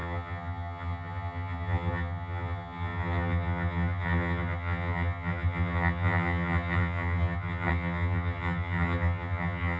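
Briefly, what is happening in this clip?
Single-engine light airplane's engine and propeller running steadily at low taxi power, heard from inside the cockpit as a loud, even, deep drone.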